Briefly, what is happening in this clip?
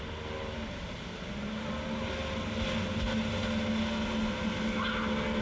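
A vehicle engine running steadily.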